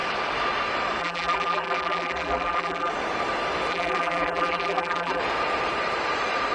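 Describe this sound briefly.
Embraer E175's twin General Electric CF34-8E turbofans running at low taxi power: a steady, high whine over an even jet rush.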